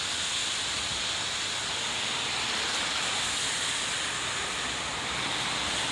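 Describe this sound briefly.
Steady hiss of city traffic on rain-wet roads, with engine rumble coming and going.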